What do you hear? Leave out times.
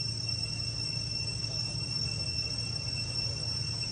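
Steady insect chorus with continuous high-pitched whining tones, over a steady low rumble.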